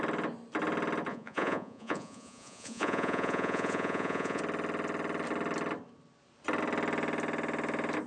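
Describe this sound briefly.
An engine idling steadily, with sharp clicks and knocks over it. The sound cuts out abruptly several times and comes straight back.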